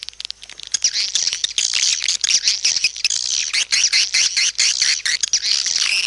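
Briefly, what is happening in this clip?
Swiftlet call track.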